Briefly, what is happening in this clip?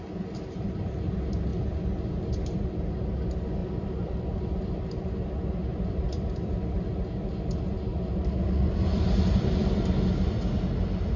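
RJ Corman diesel locomotives running and pulling slowly over a grade crossing, a steady low engine rumble that grows louder as the units come closer.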